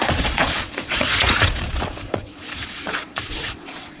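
Pages of a thick paperback book being turned by hand: paper rustling and flapping, with sharp crackles of the pages, busiest in the first two seconds and quieter after.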